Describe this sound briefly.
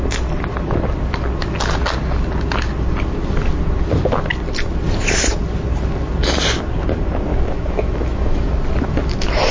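Close-miked eating sounds: chewing and crunching as a chocolate-coated cake is bitten into.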